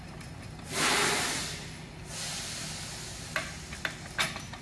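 Two bursts of air hissing as the pneumatic air cylinder is worked by hand, the first louder and about a second long. Then three sharp metal clicks as the clevis pin and cotter pin go into the cylinder's back mount.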